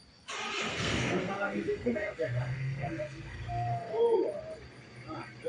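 Indistinct voices of several people talking in the background, with a short burst of noise about half a second in and a low steady hum in the middle.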